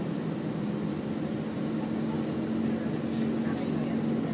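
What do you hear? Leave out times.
Diesel engine of a 2000 series tilting train pulling out of the station, heard from inside the car: a steady hum whose pitch rises slowly.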